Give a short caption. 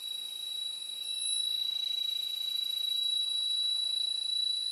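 Rainforest insects calling: a steady high-pitched whine throughout.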